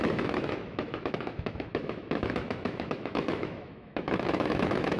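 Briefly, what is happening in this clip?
Fireworks display: a dense, continuous barrage of bangs and crackling.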